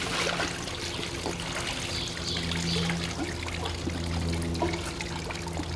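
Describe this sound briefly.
Swimming-pool water trickling and lapping, with many small irregular splashes, over a faint steady low hum.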